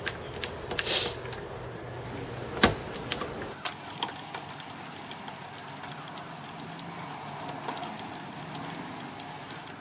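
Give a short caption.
Handwheel of a home-built Gingery milling machine being cranked by hand, running the table along its leadscrew: a stream of light, irregular clicks and ticks.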